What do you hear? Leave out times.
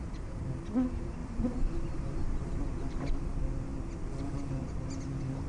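Flying insects buzzing close by, a wavering hum that drifts in pitch and comes and goes, with a few faint ticks.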